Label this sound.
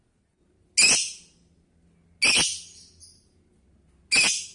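lovebird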